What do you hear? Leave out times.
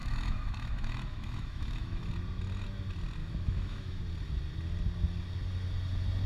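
Off-road engines.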